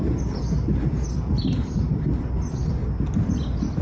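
Hoofbeats of a horse cantering on soft sand arena footing: low, soft thuds in a steady gait rhythm. Birds chirp now and then in the background.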